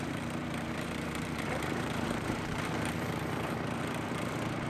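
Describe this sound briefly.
An engine running steadily, a low hum under a dense, harsh noise that stays even throughout.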